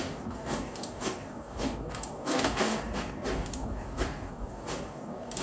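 Irregular light clicks of a computer mouse, a few a second, with a short rustle about two and a half seconds in.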